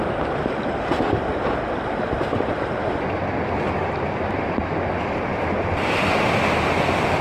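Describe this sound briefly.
Steady rushing of a fast river, with scattered rustles and knocks of camping gear being packed into a dry bag.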